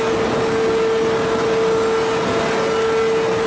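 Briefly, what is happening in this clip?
Hydraulic forging machinery running in a steel forge: a loud, steady drone with a constant mid-pitched whine and no hammer blows.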